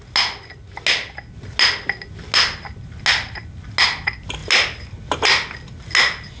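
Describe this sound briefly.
A hammer striking a hand-held steel drill bar against rock.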